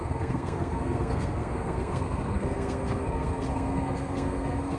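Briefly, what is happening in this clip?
A classic Nissan Skyline 'Hakosuka' cruising on the road.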